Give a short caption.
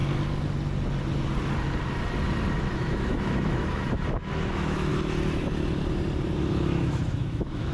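A motorcycle engine runs steadily as the bike rides along a road, over road and wind noise, with a few brief dips in the sound.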